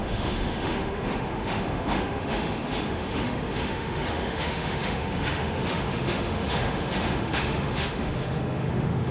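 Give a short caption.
Freight train of double-stack container well cars rolling past: a steady rumble of wheels on rail.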